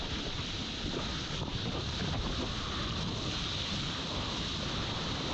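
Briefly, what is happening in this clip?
Surf and rushing whitewater splashing over a surfboard, with wind buffeting the board-mounted action camera's microphone.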